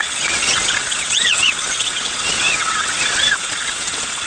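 Small birds calling over the rooftops: many short, high chirps and squeaky glides, with a louder cluster of calls about one and a half seconds in, over a steady faint hiss.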